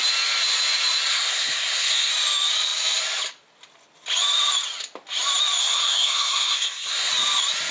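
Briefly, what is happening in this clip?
Handheld drill spinning a wire wheel brush against the alloy wheel's centre bore, scrubbing out corrosion: a steady high whine with scraping.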